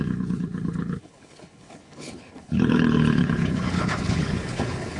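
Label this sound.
lion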